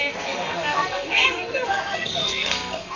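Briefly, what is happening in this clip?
Several people talking at once in overlapping, indistinct chatter.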